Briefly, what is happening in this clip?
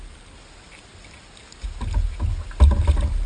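Sea kayak riding open ocean swell, with water slapping and knocking against its hull in irregular low, dull bursts.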